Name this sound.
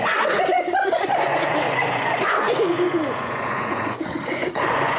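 dog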